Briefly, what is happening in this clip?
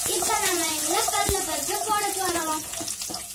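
Hot oil sizzling in a nonstick pan as urad dal and mustard seeds fry for a tempering, with many small crackles and pops throughout.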